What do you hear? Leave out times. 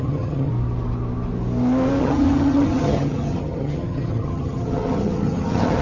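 A 1987 Porsche 924S race car's 2.5-litre four-cylinder engine pulling hard under acceleration.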